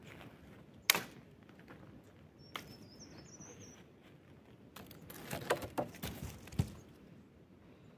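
A few sharp knocks and handling clicks, one about half a second in and a cluster between about four and a half and six and a half seconds in, with a brief high bird chirp around two and a half seconds in.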